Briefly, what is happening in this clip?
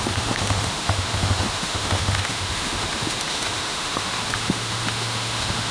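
Light rain falling, a steady patter with scattered individual drops ticking close by. A low rumble comes and goes underneath.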